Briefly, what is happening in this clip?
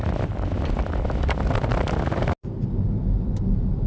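Moving vehicle.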